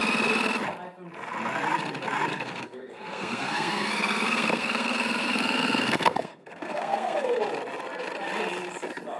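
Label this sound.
RC car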